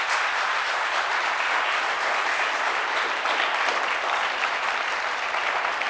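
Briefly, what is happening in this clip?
Audience applauding.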